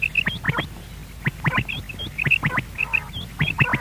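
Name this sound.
quail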